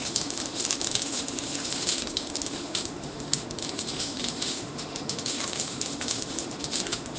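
Plastic candy wrapper crinkling and crackling in a steady run of small clicks as it is peeled back from a Pulparindo tamarind candy by hand, over a faint steady hum.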